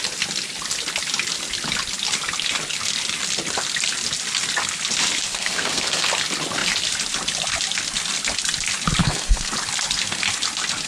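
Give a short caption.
Spring water trickling and splashing steadily, a dense patter of small splashes.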